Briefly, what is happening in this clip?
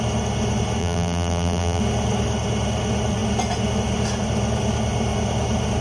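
Electric food processor motor running steadily, blending a thick banana bread batter of mashed bananas, melted butter and flour.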